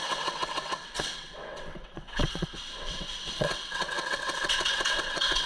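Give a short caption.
Airsoft electric rifles firing on full auto: a fast, even rattle of shots throughout.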